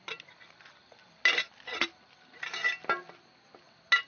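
Cooking utensils clinking and knocking, about five sharp strikes spread unevenly, with a longer, rougher rattle just before three seconds in.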